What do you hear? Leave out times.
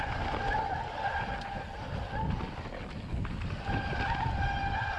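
Mountain bike rolling down a steep dirt trail: a steady rush of tyre and rattle noise.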